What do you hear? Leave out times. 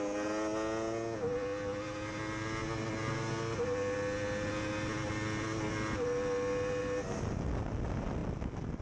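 Racing motorcycle engine heard from onboard, held at high revs in top gear.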